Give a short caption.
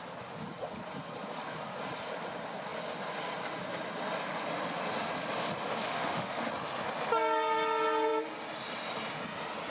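Diesel-hauled passenger train passing.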